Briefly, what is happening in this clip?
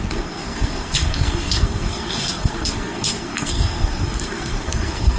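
Scattered small clicks and handling sounds of eating rice and fish curry with the fingers from steel plates.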